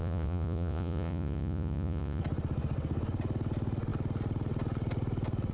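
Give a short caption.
Small motorbike engine running steadily while being ridden along a dirt track, heard from the rider's seat.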